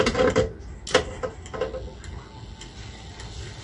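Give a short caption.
Antique German spring-driven wall clock movement ticking steadily, its escapement giving faint, evenly spaced ticks.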